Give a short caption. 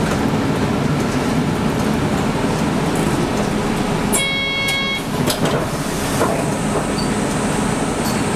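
City bus running, heard from inside the cabin: steady engine and road noise.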